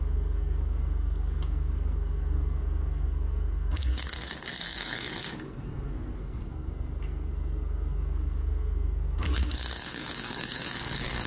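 Flux-core wire-feed welder's arc crackling in two bursts while tack-welding steel angle: a short one of about a second and a half, about four seconds in, and a longer one starting near the end. A steady low hum runs between the bursts.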